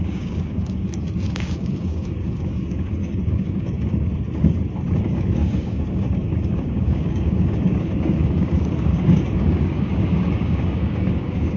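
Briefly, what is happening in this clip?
Steady low engine and tyre rumble heard from inside a car driving slowly over a rough gravel road, with a few sharp knocks and rattles from the uneven surface.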